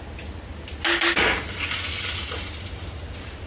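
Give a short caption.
Frying pan and metal cooking utensils clattering.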